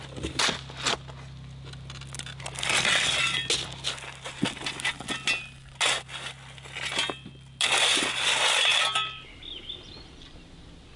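A steel shovel scooping and scraping gravel into a footer trench, with stones clinking, in several separate scoops. A steady low hum runs underneath. Both stop shortly before the end.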